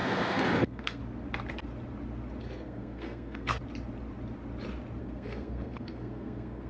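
About a second of wind and street noise, then crunchy snack being bitten and chewed from a plastic bag: a dozen short, scattered crunches and rustles, the loudest about three and a half seconds in, over a steady low electrical hum.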